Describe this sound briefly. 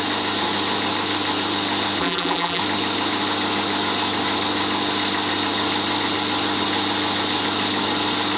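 A vertical-spindle machine tool running steadily with a constant hum and a high whine while it works on a steam waggon's firebox shell.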